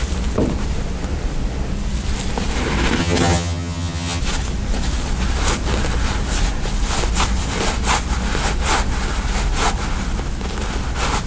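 Fingers kneading the base of the neck through a sweatshirt: soft, scratchy fabric rustles coming in short rubs, more often from about three and a half seconds in, with one sharper click a little under three and a half seconds in, over a steady low hum.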